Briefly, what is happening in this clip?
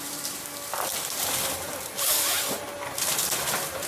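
Eltec harvester's Cummins diesel running steadily with a held whine, while the Logmax head works a tree: bursts of crackling and snapping wood and branches come several times.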